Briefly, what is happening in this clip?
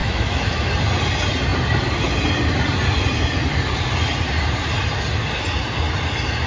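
Intermodal freight train cars rolling past on the rails.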